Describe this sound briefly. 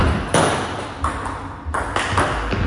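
Table tennis ball being hit back and forth in a training drill.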